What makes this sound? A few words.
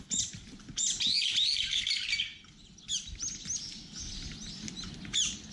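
birds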